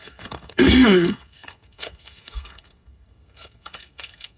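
Small plastic zip-lock bags crinkling and crackling faintly as they are handled, with a short hummed vocal sound about a second in.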